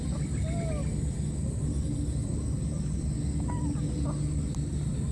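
Outdoor ambience: a steady low rumble, with a few short faint animal calls about one second and three and a half seconds in, and a sharp click about four and a half seconds in.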